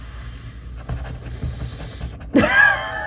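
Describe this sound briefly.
A steady faint hiss.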